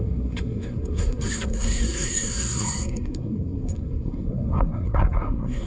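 A fishing reel's ratchet buzzing for about a second and a half, followed by a few sharp clicks and knocks.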